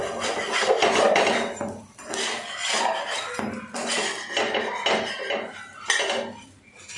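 Metal spatula scraping under a crisp adai on a hot dosa tawa in a run of short scrapes, loosening it to turn it over. Near the end it is flipped, and a sudden loud sizzle starts as the raw batter side lands on the hot pan.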